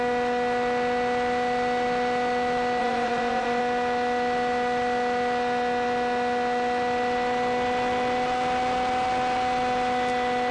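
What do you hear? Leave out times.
Motor and propeller of a Multiplex Shark RC airplane in flight, heard close up from its onboard camera.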